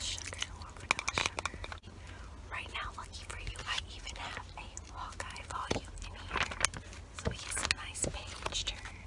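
Soft whispering close to the microphone, with scattered taps, clicks and rustles from objects being handled: a plastic packet, then a book.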